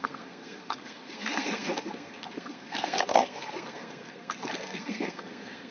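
Paddles working calm sea water: splashing and dripping as the blades dip and lift, with two louder strokes about one and a half and three seconds in.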